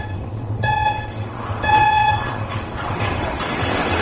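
Gym interval timer beeping a countdown, about one beep a second, the last beep held longer as the start signal. Near the end a rowing machine's fan flywheel starts to whoosh as the rowing begins.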